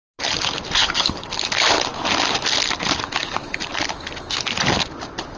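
Foil wrapper of a Bowman Draft baseball card pack being torn open and crinkled. A dense run of crackling that dies away about four and a half seconds in, leaving faint handling clicks.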